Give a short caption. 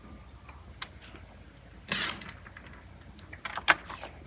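A metal spoon scraping and knocking against metal pans as rice is ladled from a pan into a stuffed lamb's cavity.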